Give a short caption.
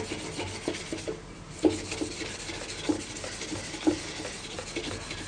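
Maroon non-woven abrasive pad on a wooden block rubbed rapidly back and forth by hand over a steel sword cross-guard, hand-finishing the metal: a steady scratchy scrubbing hiss with a couple of brief pauses and a few light knocks.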